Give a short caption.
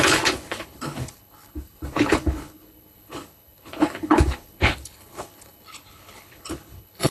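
Handling clatter as a CRT and a monitor's plastic frame and metal chassis are moved and set in place: scattered clicks and knocks.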